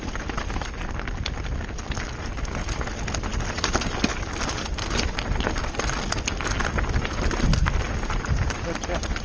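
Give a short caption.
Mountain bike descending at speed over loose gravel and rock: tyres crunching on stones, with frequent rattles and knocks from the bike, under wind buffeting the microphone.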